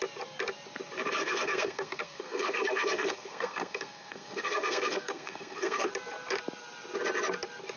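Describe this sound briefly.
Hand saw cutting notches across a clamped wooden strip, in repeated bursts of quick back-and-forth strokes with short pauses between cuts.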